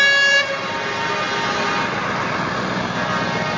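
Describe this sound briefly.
Convoy of semi-truck tractors driving past with their air horns blaring, several horns of different pitches sounding over one another, over the rumble of the diesel engines.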